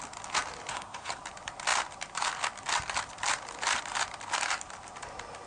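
A 3x3 speedcube being scrambled by hand: irregular plastic clicks and clacks as its layers are turned, thinning out about four and a half seconds in.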